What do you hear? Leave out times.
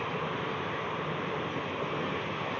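Diesel-hauled Indian Railways express train running through a station at high speed: a rumble builds as it approaches.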